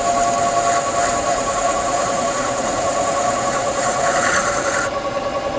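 Metal-working lathe running with a steady whine, while the cutting tool cuts the spinning metal bar with a high hiss and scraping that stops about four and a half seconds in.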